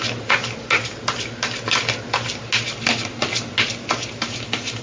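A deck of playing cards being shuffled by hand: a run of sharp card slaps and flicks, two or three a second.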